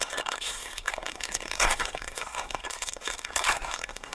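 Plastic wrapper of a 2018 Topps Gallery baseball card pack crinkling as it is torn open by hand, with two louder crackles, about two seconds in and again near the end.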